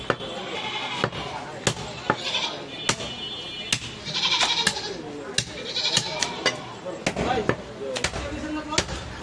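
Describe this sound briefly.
Heavy cleaver chopping goat meat on a wooden log chopping block: repeated sharp strikes at an irregular pace. Goats bleat and people talk in the background.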